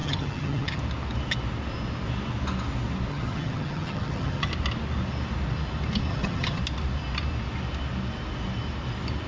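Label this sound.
hand tool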